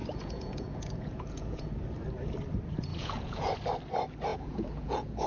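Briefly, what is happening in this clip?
A smallmouth bass being fought and netted beside a fishing boat. A steady low rumble runs throughout.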